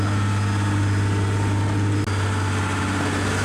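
Motorboat engine running steadily under way, a loud, even low hum heard from inside the boat's cabin, with a momentary break about two seconds in.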